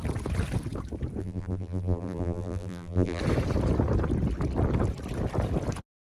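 Wind buffeting the microphone over splashing, sloshing water as a crowd of grey mullet thrash at the surface for bread. The sound cuts off abruptly about six seconds in.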